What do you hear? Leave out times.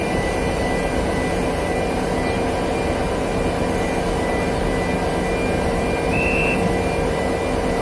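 Large crawler crane's diesel engine running steadily as the crane slowly lowers a suspended load.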